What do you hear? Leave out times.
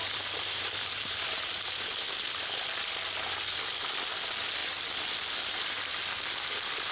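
Hot oil sizzling steadily in a wok as whole mantis shrimp deep-fry in it.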